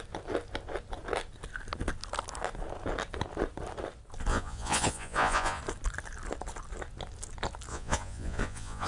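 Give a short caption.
Close-miked biting and chewing of a crumbly shortbread cookie coated in brown paste: irregular sharp crunches between softer chewing, with a few louder crunches scattered through.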